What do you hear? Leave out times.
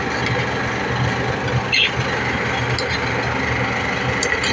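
A utensil stirring soup and noodles in a slow cooker's crock, knocking against the pot in a few short clinks.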